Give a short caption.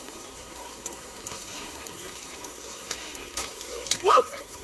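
Water from an inflatable shark splash pad's sprinkler jet spraying up and pattering steadily back into the shallow pool, with splashing from feet in the water.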